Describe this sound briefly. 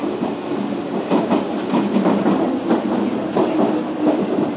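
Ride noise inside Nishitetsu 313-series car 365, above its motored bogie: a steady hum from the cardan-drive traction motor and gearing, with the wheels clattering over rail joints.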